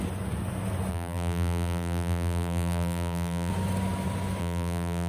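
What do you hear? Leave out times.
Kubota rice combine harvester running at work while it cuts and threshes rice: a loud, steady diesel drone that stays even throughout.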